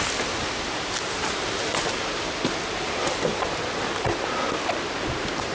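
Footsteps crunching and knocking on loose stones and gravel down a rocky trail, in an uneven pace, over a steady background hiss.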